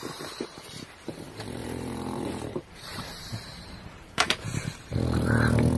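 Pug growling low twice, about a second each, the second louder: an angry warning from a dog whose snack has been taken. A short click comes between the two growls.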